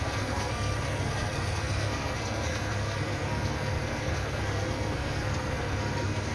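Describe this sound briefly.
Crane truck's engine running steadily with a low, even hum while it holds a portable cabin suspended on chains.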